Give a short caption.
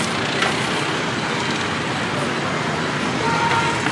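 Steady road traffic noise.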